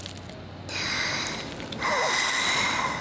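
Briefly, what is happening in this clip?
A breath drawn in.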